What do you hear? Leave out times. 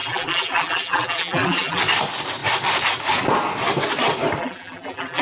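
Butcher's hand bow saw cutting through a pig's head, the skull bone, in quick back-and-forth strokes.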